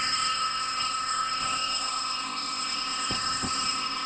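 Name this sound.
water pump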